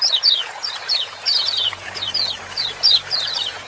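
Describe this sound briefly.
Lemon-bellied white-eyes (kecial kuning) giving a busy chorus of rapid, overlapping 'ciak-ciak' chirps, short high notes that sweep downward, over a steady background of running water.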